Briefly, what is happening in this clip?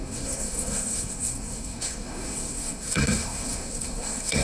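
A few sharp metallic clicks and knocks from the stripped steel frame and small parts of a Jericho 941 FB pistol being handled on a rubber work mat.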